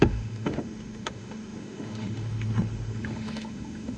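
Kayak paddle knocking a few times against the plastic hull of a fishing kayak, then light clicks and water sounds as the paddle is handled, over a steady low hum.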